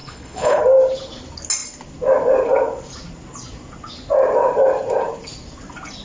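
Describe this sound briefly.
An animal calling over and over.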